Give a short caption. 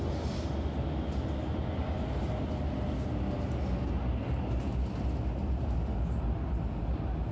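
Inside a KHI/CRRC Qingdao Sifang T251 metro train car: a steady low rumble runs throughout.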